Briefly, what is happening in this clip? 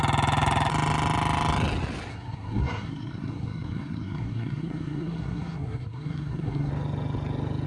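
Royal Enfield Classic single-cylinder engine running through a loud aftermarket exhaust that replaces the quiet stock silencer.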